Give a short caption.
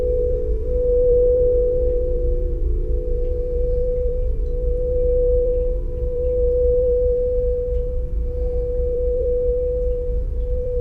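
Crystal singing bowls sung with a wand.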